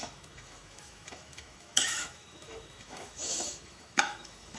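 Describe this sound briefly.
Metal spatula stirring fenugreek leaves in a metal pan.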